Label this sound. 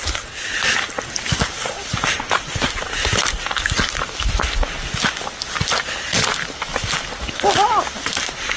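footsteps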